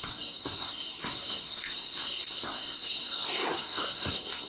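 Close-up eating sounds from a person eating pork and rice by hand: scattered wet clicks and smacks of chewing and of fingers working the rice and meat on a plate, with a longer noisy rustle about three and a half seconds in.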